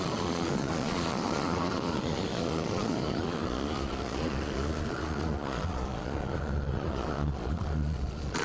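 Gas burner torch running steadily with a rushing flame noise as it heats and dries asphalt in a pothole. About eight and a half seconds in it cuts abruptly to a small petrol engine running steadily.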